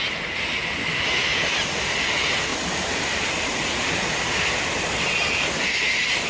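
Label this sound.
cockatoo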